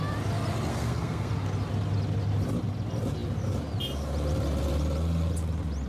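Lowered old cars driving slowly past one after another, their exhausts running with a low rumble; the rumble gets deepest and loudest from about four seconds in as a station wagon passes close by.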